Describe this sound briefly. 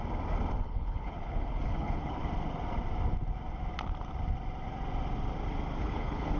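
Wind rushing over the microphone on a moving motorcycle, with the engine running underneath; its pitch rises a few times as the bike accelerates through the gears.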